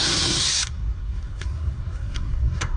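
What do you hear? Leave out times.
Cordless drill/driver running in four short bursts.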